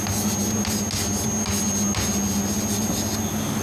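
Chalk writing on a chalkboard: faint scratching with a handful of short taps over the first two seconds or so as a word and an arrow are chalked up.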